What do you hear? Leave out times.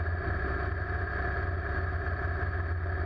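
Motorcycle engine running steadily at road speed, heard from a camera mounted on the bike, with a heavy low rumble of wind over the microphone.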